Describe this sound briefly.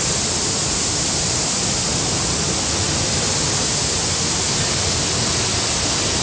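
Waterfall and floodwater swollen by heavy rain, rushing in a steady, loud torrent.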